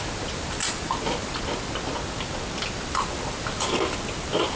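Scattered faint clicks and crackles of fried banana chips being handled and bitten into.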